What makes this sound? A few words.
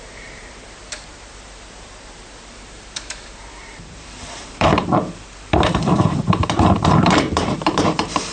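angle grinder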